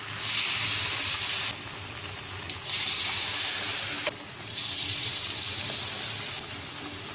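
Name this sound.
frying food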